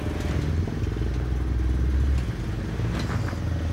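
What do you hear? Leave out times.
Off-road vehicle engine running steadily.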